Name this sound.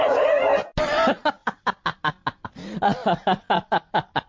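laughter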